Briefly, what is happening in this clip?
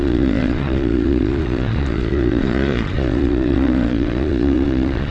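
Motocross bike engine under riding load, heard close from on the bike, revving up and dropping back again and again as the throttle opens and closes, its pitch rising and falling with each surge.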